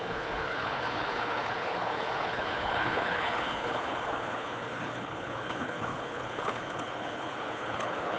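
LS compact tractor's diesel engine running steadily as the tractor drives up, with a few faint clicks over it.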